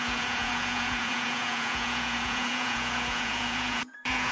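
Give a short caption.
Russell Hobbs countertop jug blender running steadily at speed with a constant motor hum, whipping yogurt, water and sugar into frothy lassi.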